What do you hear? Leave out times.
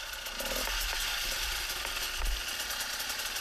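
Enduro dirt bike engine revving up and down as it climbs a rocky creek bed, with sharp knocks and clatter from rocks and running water underfoot.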